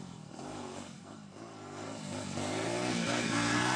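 Motorcycle engine revving in short blips, then pulling up in pitch and growing steadily louder toward the end.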